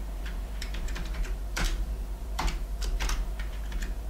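Computer keyboard typing: a string of uneven key clicks, two of them louder near the middle.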